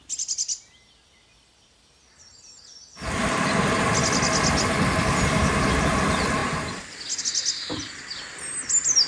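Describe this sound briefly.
Songbirds chirping in short, repeated high trills.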